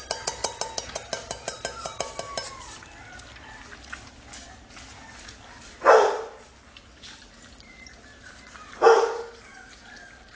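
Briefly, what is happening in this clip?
Eight-week-old Rottweiler puppies.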